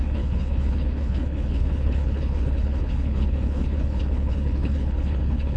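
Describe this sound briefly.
Heavy diesel engines of a dump truck and an excavator running at a steady idle, a deep, even rumble with a faint regular ticking over it.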